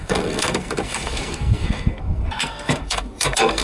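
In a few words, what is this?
car door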